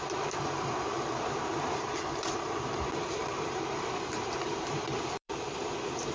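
Steady fan-like hum in a kitchen, with a few light clicks and taps as fish cake skewers and gloved hands knock against a pot of steaming mussel soup. The sound cuts out for an instant just after five seconds.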